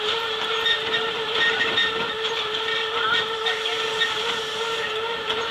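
Boardwalk tram car running along, giving a steady high whine that holds one pitch, with faint scattered ticks over a low rumble of travel noise.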